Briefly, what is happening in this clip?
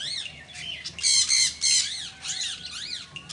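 Pet birds squawking and chattering, a long run of short, high-pitched calls coming in uneven clusters.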